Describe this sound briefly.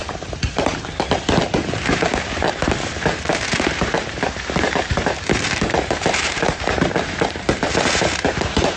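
Fireworks and firecrackers going off nonstop.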